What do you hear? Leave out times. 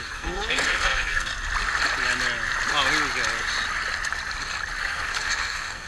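Shallow seawater washing and trickling over the rocks at the water's edge, a steady rushing hiss.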